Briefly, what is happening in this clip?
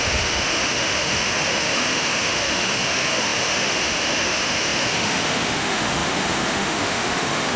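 Steady rush of the Shaki waterfall, water pouring down a wide rock face in many streams.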